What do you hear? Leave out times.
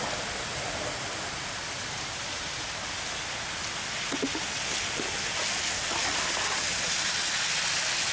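Vehicle tyres hissing through slush and meltwater on a wet road, a steady wash of noise that swells and eases as traffic passes.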